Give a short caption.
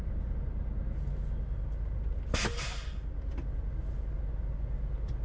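Scania S500 truck's V8 diesel running with a steady low rumble, heard from the cab.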